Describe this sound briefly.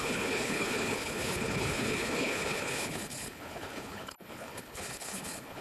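Stick (arc) welding on a damaged crankshaft journal: the arc crackles and sizzles steadily as weld is laid on, breaking off briefly a few times.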